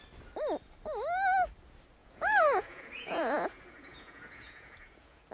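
Giant panda cubs bleating and squealing as they play-fight: about half a dozen short calls that rise and fall in pitch, one longer and wavering, a couple harsher and noisier.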